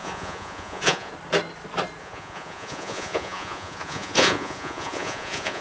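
Sharp knocks and clanks of tractor parts being handled during hood and wiring refitting: three quick hits in the first half and a louder one about three-quarters through, over a steady low hum.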